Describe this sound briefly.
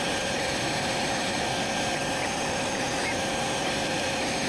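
CNC router spindle and its dust extraction running while the router cuts acrylic, a steady whine over loud suction noise.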